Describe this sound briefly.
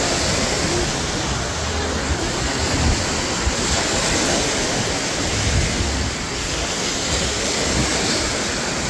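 Surf washing onto the beach and steady wind, with gusts buffeting the microphone in uneven low rumbles.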